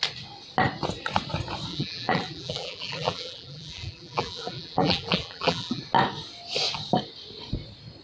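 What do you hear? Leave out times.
Wooden rolling pin knocking and clicking against a wooden rolling board as a round of dough is rolled out: an uneven run of short wooden knocks.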